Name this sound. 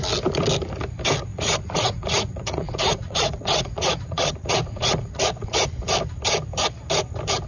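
ratchet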